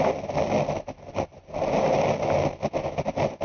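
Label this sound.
wind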